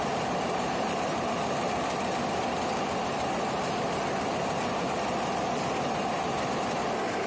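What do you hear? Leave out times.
Concrete pole centrifugal spinning machine running: steel pole moulds turning on their drive wheels, a loud, steady mechanical din with a strong midrange hum.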